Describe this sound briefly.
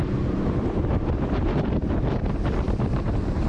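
Small fishing boat's Suzuki outboard motor running steadily under way, with heavy wind buffeting the microphone and rushing water.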